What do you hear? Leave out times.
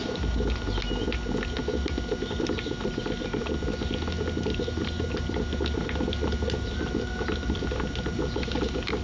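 Hydroxy (HHO) gas from a homemade electrolysis generator running at about 15 amps, bubbling through water: a fast, steady patter of small bubbles with scattered sharper pops over a low hum.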